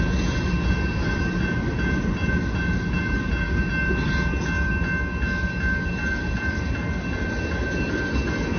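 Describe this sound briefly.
Union Pacific manifest freight train's cars rolling past close by: a steady rumble of wheels on rail.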